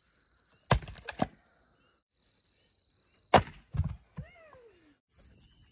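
An axe splitting firewood on a chopping block: two sharp chops, about half a second in and again more than two seconds later, each followed by a clatter of split pieces. Near the end, a faint crackle of a campfire.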